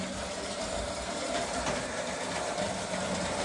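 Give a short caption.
Märklin model steam locomotive running along its metal track with two wagons in tow: a steady buzz from its small electric motor.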